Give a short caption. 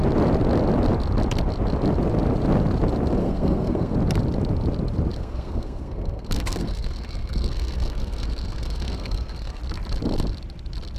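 Riding a bicycle: heavy wind buffeting on the microphone on the asphalt road.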